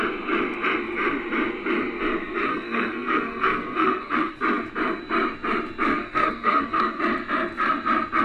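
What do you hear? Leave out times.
F-scale model steam locomotive chuffing in a fast, even rhythm as it runs past.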